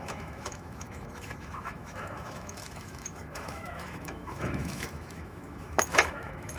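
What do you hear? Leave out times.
Light metal clicks and scrapes of a box spanner working a bolt on a motorcycle's engine side cover.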